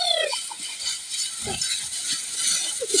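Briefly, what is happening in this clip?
Two mules treading a heap of dried stalks to thresh it: sparse rustling of the straw and a few soft hoof thuds.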